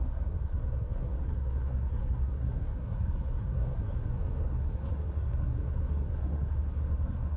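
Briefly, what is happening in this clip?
Semi-truck on the move, heard from inside the cab: a steady, low diesel engine drone with road noise and no change in speed.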